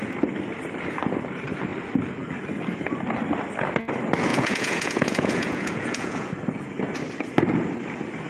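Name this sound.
firecracker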